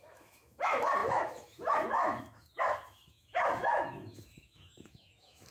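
A dog barking, a quick run of about six harsh barks in four groups over some three seconds.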